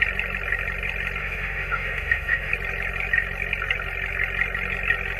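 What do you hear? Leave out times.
Supercharged C7 Corvette's 6.2-litre V8 exhaust droning steadily at an even cruising speed, with no revving, heard right beside the quad exhaust tips. A steady hiss lies over it, with a few brief low thumps.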